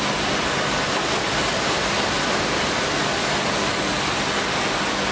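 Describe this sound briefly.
Steady rushing noise of woodworking machinery running, with a faint low hum underneath.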